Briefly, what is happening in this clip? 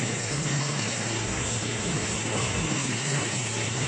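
Passenger train running on the track, heard from an open door or window: a steady, loud running noise with a low hum.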